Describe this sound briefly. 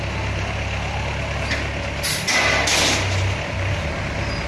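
Heavy dump truck's diesel engine running with a steady low rumble.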